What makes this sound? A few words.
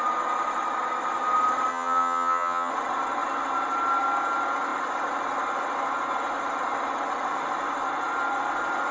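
model locomotive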